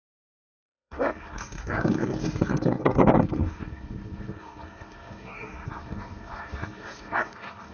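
A dog barking in a loud run of barks starting about half a second in, then people's voices in the background.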